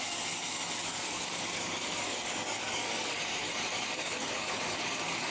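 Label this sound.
band sawmill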